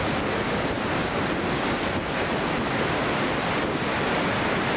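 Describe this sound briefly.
Flash flood of muddy, debris-laden water rushing across open ground: a loud, steady rushing.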